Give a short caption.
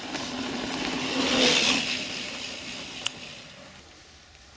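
Mountain bikes rolling past close by on a dirt forest singletrack.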